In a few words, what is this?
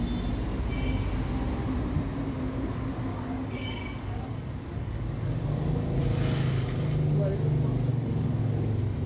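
traffic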